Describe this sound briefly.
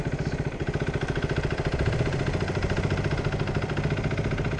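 Motorcycle engine idling steadily while stopped.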